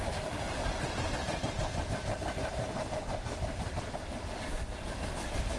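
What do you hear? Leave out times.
A freight train's open gondola wagons rolling past close by: a steady rumble with the wheels clattering over the rail joints.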